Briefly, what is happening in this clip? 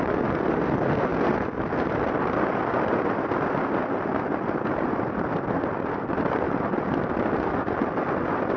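Steady wind rush and road noise at motorway speed from a camera riding on a motorcycle.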